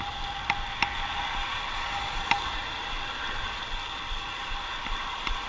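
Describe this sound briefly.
Bicycle riding on an asphalt city road: wind rumbling on the microphone over a steady hum of tyres and road noise, with a few small clicks and rattles from the bike.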